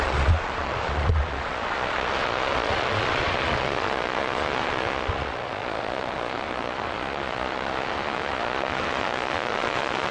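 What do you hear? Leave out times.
Steady rush of ocean surf, swelling and easing gently.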